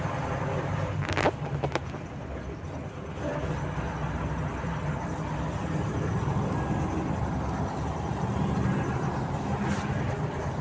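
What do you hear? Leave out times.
Inside a Volzhanin-5270 city bus under way: a steady low rumble of the engine and road noise.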